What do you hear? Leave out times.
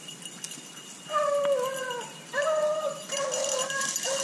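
Beagles baying on a rabbit's scent line.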